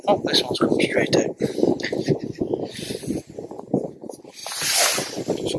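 Indistinct voice, too low to make out words, with a short burst of hiss about four and a half seconds in.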